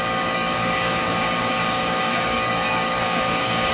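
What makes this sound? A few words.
airbrush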